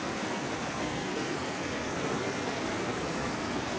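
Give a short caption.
Steady rushing-water noise, even and unbroken, with no rise and fall of separate breaking waves.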